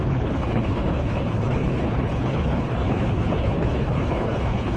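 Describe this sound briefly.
Series N700 Shinkansen running, heard from inside the passenger cabin: a loud, steady low rumble with a noisy hiss above it, unchanging throughout.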